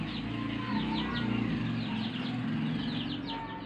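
Birds chirping: many quick, high chirps that slide downward, repeated throughout, over a low steady hum.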